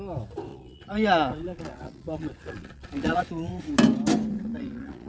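Men's voices talking indistinctly in short phrases with pauses.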